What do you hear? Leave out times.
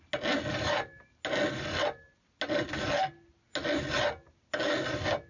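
Hand file rasping across the rusty, pitted steel of a bolt cutter's handle and jaw arm.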